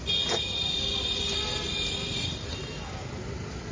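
Steady street traffic rumble, with a vehicle horn sounding for about two seconds just after the start.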